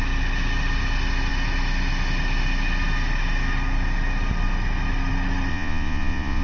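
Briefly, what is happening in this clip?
Heavy truck's diesel engine running steadily while driving the hydraulics that tip a steel two-way dump body to the side.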